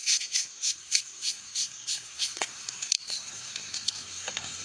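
The steel shift-fork shaft of a Honda CG125 gearbox is being worked out of the crankcase with locking pliers. It makes quick scraping strokes, about three a second, then a few sharp metallic clicks.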